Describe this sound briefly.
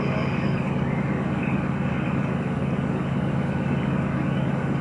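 A steady low drone, like a distant engine.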